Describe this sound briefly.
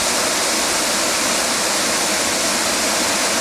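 Rushing water of a mountain stream and waterfall: a loud, steady rush that shifts abruptly in level and tone several times.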